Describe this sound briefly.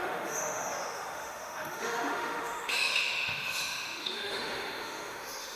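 Indoor football players shouting to each other, their voices echoing in a large sports hall, with the ball thudding off feet and the hard floor.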